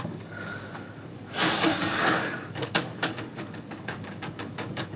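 Small plastic clicks and snaps as a laptop's screen bezel is pried loose from its clips by hand. About one and a half seconds in there is a short breathy exhale.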